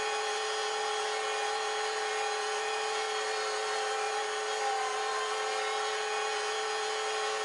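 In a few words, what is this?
farm machinery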